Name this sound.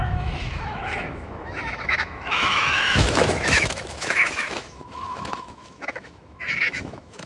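vulture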